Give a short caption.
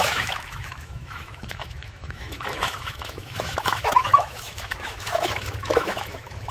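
Bare feet wading and stirring through shallow muddy water.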